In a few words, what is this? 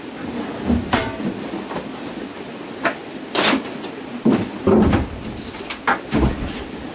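knocking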